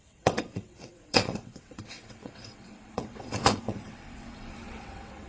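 Metal parts of a Toyota Innova starter motor's housing clinking and knocking together as they are fitted by hand: a run of sharp, irregular strikes over the first four seconds.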